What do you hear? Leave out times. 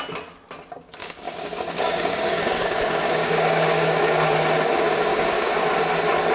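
A power drill cutting a hole through sheet-steel truck fender with a bimetal hole saw, run dry without lube: a few clicks and scrapes as the pilot bit and teeth start to bite.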